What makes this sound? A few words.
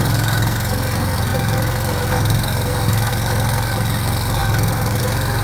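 engine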